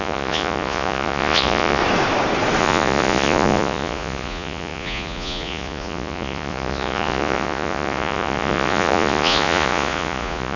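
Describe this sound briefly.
Small waves breaking and washing up a sandy beach.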